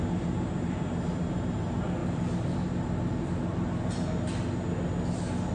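A ferry's engines running steadily under way, a loud low drone with a constant hum, heard from inside the passenger cabin.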